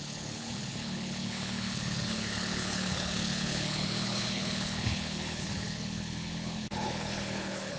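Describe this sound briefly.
A small moped scooter engine running as it is ridden, its pitch rising and falling several times as the throttle is opened and closed, with voices in the background.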